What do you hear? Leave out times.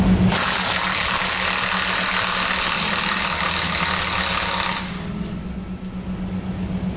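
Hand ratchet clicking in short runs as bolts are worked loose, over a steady pulsing hum.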